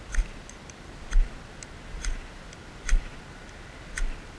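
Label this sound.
fire steel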